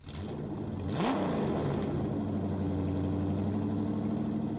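Moskvich 2140 car engine running, revved once briefly about a second in, its pitch rising and falling back, then running steadily.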